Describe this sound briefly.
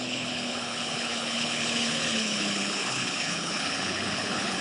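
John Deere heavy super stock pulling tractor's turbocharged diesel engine running flat out as it drags a weight-transfer sled down the track.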